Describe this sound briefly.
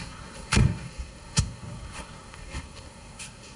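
Scattered light clicks and taps of fingers handling metal nut-setter sockets in their plastic holder inside a hard bit-set case.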